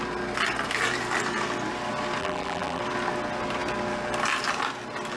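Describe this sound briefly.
Electric slow masticating juicer running with a steady motor hum, its auger grinding pieces of carrot and fruit.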